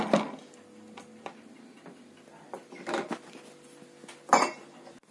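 Kitchenware clinking while hot sauce is ladled through a funnel into glass jars: a metal ladle, an enamel pot, a plastic funnel and glass jars knocking together. There are a few sharp knocks, the loudest just after the start and about four and a half seconds in.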